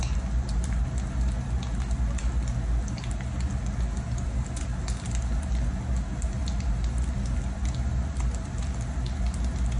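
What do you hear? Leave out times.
Ground-beef and egg patties (tortang giniling) sizzling and crackling steadily in shallow oil in a frying pan, over a low rumble.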